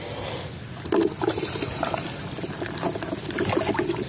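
Wet splashing and dripping in a shallow muddy pool as a climbing perch is handled and taken out of it: one sharp slap about a second in, then small drips and wet clicks.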